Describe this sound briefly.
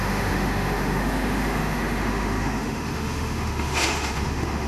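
JCB 3DX backhoe loader's diesel engine running and revving up and down in steps as the loader arm and bucket work. A few sharp knocks cut through.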